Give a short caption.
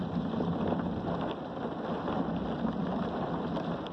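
Steady rain falling during a thunderstorm, with low thunder rumbling now and then.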